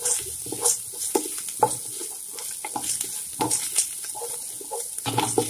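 Wooden spatula stirring and scraping onion, garlic and grated ginger sautéing in hot oil in a pan, with about two strokes a second over a steady sizzle.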